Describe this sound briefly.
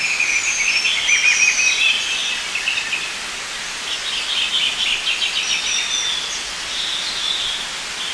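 Small birds chirping and trilling.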